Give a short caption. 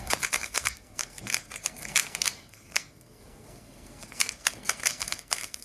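A Moyu YS3 M 3x3 speedcube being turned rapidly by hand, its plastic pieces clicking and clacking in quick runs with a few short pauses. The cube is freshly lubricated and working in.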